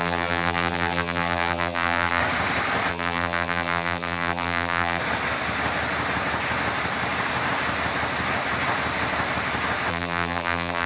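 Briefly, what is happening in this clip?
The 2007 Yamaha Midnight Venture's V4 engine idling steadily through an aftermarket exhaust.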